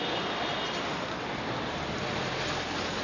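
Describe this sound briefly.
A motor vehicle passing close by amid street traffic noise.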